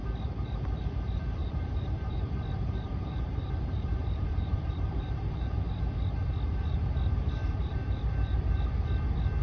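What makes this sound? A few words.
train horn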